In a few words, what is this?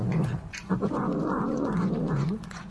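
cat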